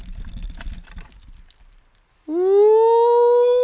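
A person's long, high-pitched 'ooooh' starting about halfway through, sliding up at first and then held steady. Before it, only a low rumble.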